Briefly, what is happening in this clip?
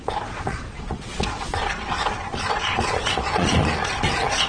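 A metal spoon stirring and scraping in a ceramic bowl, working flour into a thick chocolate batter in quick repeated strokes.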